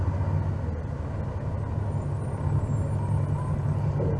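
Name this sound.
diesel engine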